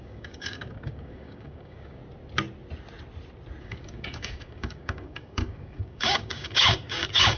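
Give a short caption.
Light scattered clicks and taps of hand work with screws and a cordless drill at a metal window frame, with no drill running.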